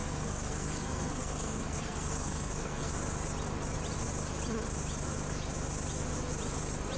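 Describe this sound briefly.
Steady high-pitched insect chorus, with a low steady hum beneath it.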